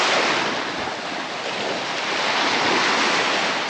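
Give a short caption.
Baltic Sea surf breaking on a sandy beach.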